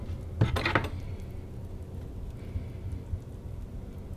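Two light metallic clinks, one at the start and one about a second in, as the wire rack of seared goose chunks settles in the Ninja Foodi's metal inner pot and the chunks are arranged, over a low steady hum.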